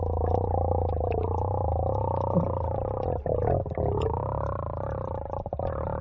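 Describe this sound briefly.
Underwater sound picked up by a submerged camera.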